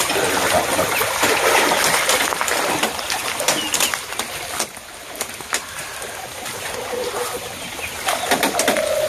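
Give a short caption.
Pond water sloshing and splashing as men wade and haul a seine net through the shallows.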